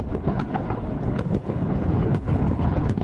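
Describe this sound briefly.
Fireworks display: aerial shells bursting in quick, irregular succession, sharp bangs over a continuous low rumble of overlapping explosions.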